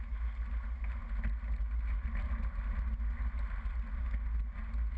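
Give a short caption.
Off-road 4x4 driving a rough dirt track, heard from inside the cab: a steady low rumble of engine and tyres.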